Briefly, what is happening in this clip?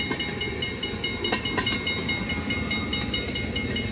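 Railroad speeders (small motorized track cars) running past one after another: small engines putting along steadily, with frequent clicks of steel wheels over the rail.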